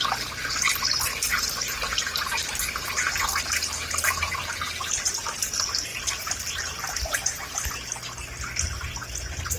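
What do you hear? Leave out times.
Aquarium aeration: air bubbles rising and breaking at the water surface, heard as a steady trickle with many small pops and drips.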